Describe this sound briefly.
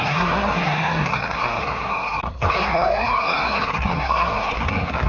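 RC 4x4 truck driving through snow, heard from a camera on its body: a steady whine from the motor and drivetrain that rises and falls in pitch as the throttle changes, over rumbling wheel and snow noise.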